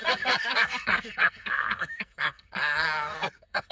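Several men laughing hard: a run of rapid, choppy laughter, then one long, wavering cackle about three seconds in.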